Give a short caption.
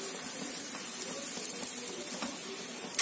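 Oil sizzling steadily under a koki flatbread shallow-frying on a heavy tawa.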